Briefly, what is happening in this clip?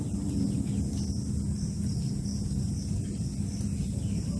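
Woodland ambience.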